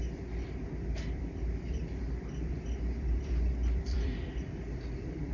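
Steady low rumble of background noise picked up by a lapel microphone, with a faint click about a second in and another about four seconds in.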